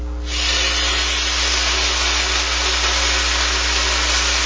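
Raw bacon sizzling in a hot frying pan: the sizzle starts suddenly about half a second in as the first strip hits the pan, then holds steady.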